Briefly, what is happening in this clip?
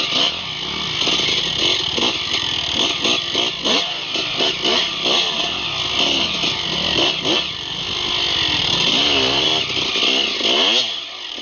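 Suzuki RM250 single-cylinder two-stroke engine being ridden hard. Its pitch rises and falls over and over with throttle and gear changes.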